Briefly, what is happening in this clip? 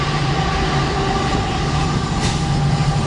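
Freightliner Class 70 diesel locomotives approaching and passing at the head of a container train.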